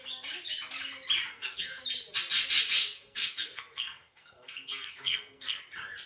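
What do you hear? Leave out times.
Budgerigars chattering with quick, warbling chirps and sharper squawks.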